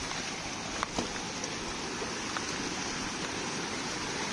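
A shallow rocky stream running and splashing steadily over stones, with a few light knocks about a second in.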